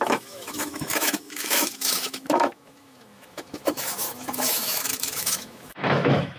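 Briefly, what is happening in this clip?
Scattered knocks, clatter and scraping of tools and materials being handled inside a fibreglass boat hull.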